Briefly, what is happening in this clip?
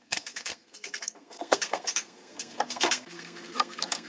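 Pneumatic brad nailer, fed by a coiled air hose, firing nails one at a time into the top of a plywood cabinet: a string of sharp snaps at irregular spacing, with the knocks of wood being handled in between.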